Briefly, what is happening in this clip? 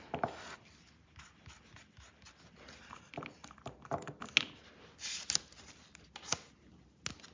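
Light rubbing and scraping with scattered small clicks and taps as nail-stamping tools are handled, beginning with a metal stamping plate being wiped with a lint-free pad.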